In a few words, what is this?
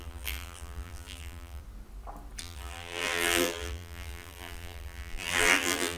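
eating watermelon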